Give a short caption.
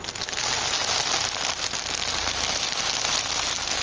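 A car tyre rolling slowly over food items and crushing them in a series of short takes.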